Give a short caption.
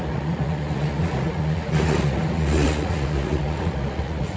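Interior running noise of a Sendai Subway Tozai Line 2000-series linear-motor train: a steady low hum over the rumble of the wheels on the rails.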